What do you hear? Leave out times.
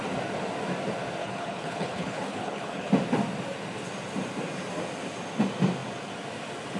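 Iyotetsu ex-Keio Inokashira Line 3000 series electric train running along the track, heard from inside the cab, with steady running noise.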